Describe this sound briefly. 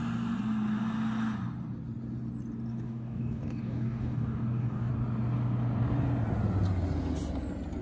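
Diesel engines of Duramax pickups and a Cummins-powered cabover semi revving hard under full throttle, pitch rising and falling, with tires churning through mud.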